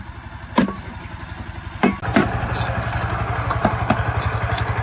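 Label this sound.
chopping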